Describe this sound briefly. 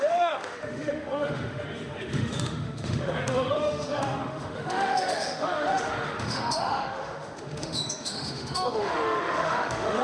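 Basketball game in an echoing gym: a ball bouncing on the court, shoes squeaking and players and the bench shouting.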